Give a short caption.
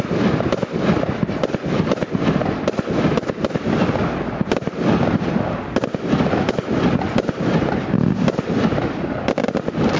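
Absolute Fireworks Kraken 109-shot barrage cake firing in rapid succession.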